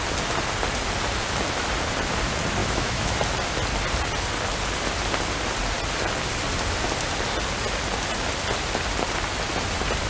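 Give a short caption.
Steady rainfall: an even, unbroken hiss of raindrops.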